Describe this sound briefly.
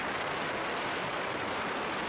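Loud, steady wind rush buffeting the microphone of a phone held out from a moving motorcycle.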